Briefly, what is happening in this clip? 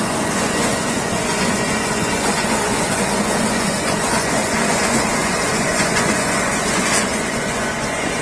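A tractor-driven mobile apple press running: the tractor engine turns the press through its PTO shaft, giving a steady, even machinery drone of engine, drive and grinder while apples are milled.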